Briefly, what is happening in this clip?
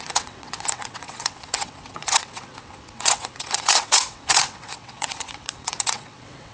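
Plastic layers of a 4x4 Rubik's Cube being turned by hand, clicking and clacking in quick bursts of several turns, with short pauses between the bursts.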